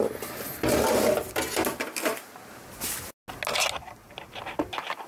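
Handling clatter on a workbench: the sheet-metal light fitting housing and hand tools being moved and set down, with a loud scraping rush about a second in followed by a string of sharp clicks and knocks.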